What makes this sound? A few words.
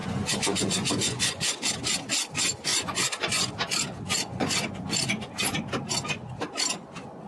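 chain binder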